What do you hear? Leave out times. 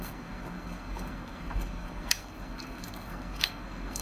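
A person chewing cooked octopus close to the microphone: wet mouth smacks and sharp sticky clicks, about half a dozen spread through, over a steady low hum.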